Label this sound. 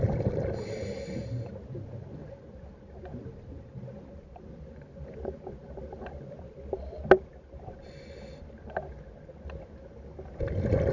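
water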